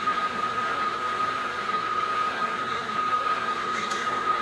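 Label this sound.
milling machine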